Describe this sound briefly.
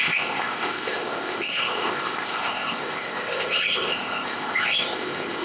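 Red-lored Amazon parrot giving short squawks and chirps, about a dozen scattered calls.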